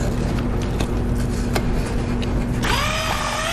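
Cordless drill spinning a cylinder hone in the bore of a Kohler CH25S engine, the hone stones scraping and clicking against the cylinder wall as they break the glaze. About two and a half seconds in, a higher whine rises briefly and then holds steady.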